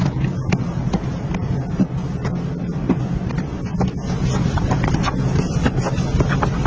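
Hand trigger spray bottle being pumped at a van window, then a cloth rubbing and wiping the glass, making a run of short, sharp clicks and scrapes over a steady low hum.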